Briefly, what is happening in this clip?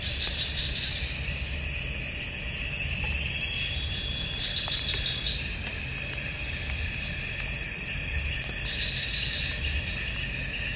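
Night chorus of crickets and other insects.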